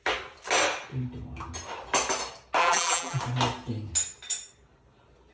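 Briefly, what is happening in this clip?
Hard objects clinking and clattering off to the side in irregular bursts, the kind of noise made by handling tools and metal parts during plumbing work, with a few short low vocal sounds between them.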